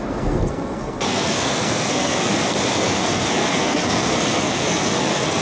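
Floodwater rushing down a swollen stream channel: a steady, even rush of turbulent water. About half a second in, it changes abruptly from a duller, deeper rush to a brighter, fuller one.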